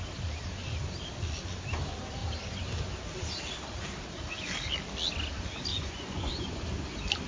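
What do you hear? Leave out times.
Scattered short bird chirps over a low steady rumble.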